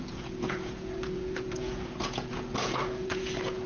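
Tarot cards being handled and shuffled by hand: light irregular card clicks and taps, the sharpest just before three seconds in, over a faint steady hum.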